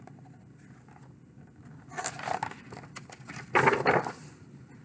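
A page of a hardcover picture book being turned by hand: two bursts of paper rustling, about two seconds in and again near four seconds, with a few light taps between.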